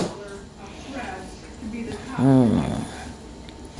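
A short wordless vocal sound from a person, a drawn-out tone rising then falling in pitch, about two and a half seconds in, against a low, quiet room background.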